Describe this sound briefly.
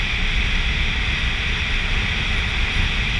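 Steady wind rush over the camera on a sport motorcycle cruising at highway speed, with the engine running underneath at an even pitch.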